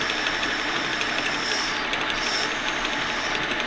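Metal lathe running, its collet chuck spinning while a high-speed steel tool bit turns the outside of a sintered bronze bushing. A thin high whine from the cut fades out about halfway through, leaving the steady running sound of the lathe.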